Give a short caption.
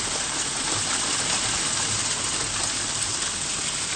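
Light hail and rain falling: a steady hiss with scattered faint ticks of pellets striking.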